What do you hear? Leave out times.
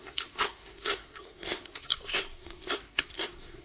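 Close-up mouth sounds of a person chewing a crisp raw white vegetable slice.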